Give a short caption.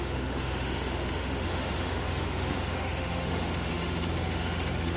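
New Holland TL90 tractor's diesel engine running steadily as it drives a Case disc mower cutting tall grass.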